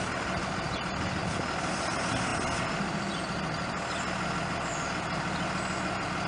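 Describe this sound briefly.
Cummins ISB 5.9-litre six-cylinder turbo diesel of a Ford F650 medium-duty truck idling steadily.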